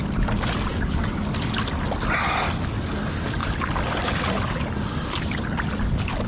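Sea kayak being paddled on calm sea: water swishes along the hull, with small drips and trickles, and a paddle blade splashes in clearly about two seconds in.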